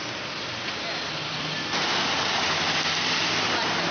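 Outdoor street ambience: steady traffic noise with faint voices, until a louder rushing hiss sets in suddenly about halfway through.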